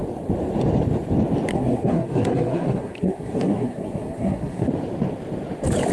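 Strong wind buffeting the microphone: a loud, gusty low rumble.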